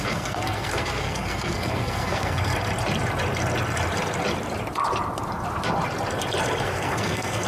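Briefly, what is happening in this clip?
Engine coolant draining out of a disconnected heater hose and trickling and splashing into a drain pan, running steadily after the radiator cap has been released.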